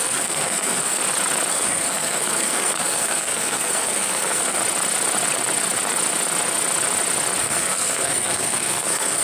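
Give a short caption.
Steady rain falling as an even hiss.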